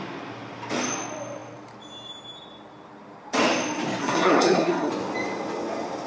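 Old passenger lift in a mesh-caged shaft starting to run, a sudden loud mechanical noise about three and a half seconds in that carries on.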